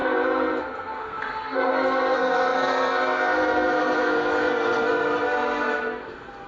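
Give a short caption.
Union Pacific freight locomotive's air horn blowing a multi-note chord in separate blasts at a road crossing.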